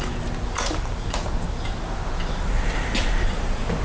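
A few sharp metallic clicks as hand tools, a wrench and a screwdriver, are picked up and handled, over a steady low background hum.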